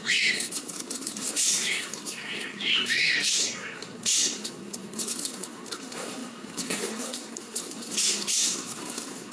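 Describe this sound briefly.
Budgerigars in a nest pot giving short, harsh chirps and squawks in quick clusters, with feather rustling.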